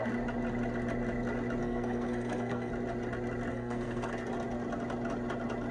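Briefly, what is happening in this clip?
Drill press running and boring into a steel knife blank and a wooden handle block.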